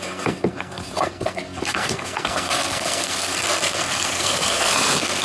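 Cardboard mailer box being opened: a few sharp clicks and scrapes as the lid flap is pulled up. From about two and a half seconds in, tissue paper rustles and crinkles steadily as it is handled.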